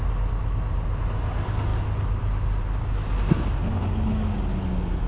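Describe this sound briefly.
Semi-truck engine running with a steady low drone.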